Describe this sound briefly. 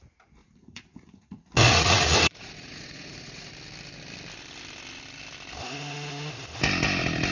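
Chainsaw running.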